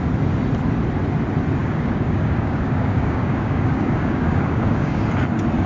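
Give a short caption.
Steady traffic and vehicle engine noise.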